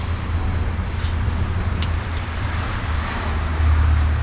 seiji morimoto @ staalplaat berlin
seiji morimoto cleaned the storefront window (with contact micros) at staalplaat.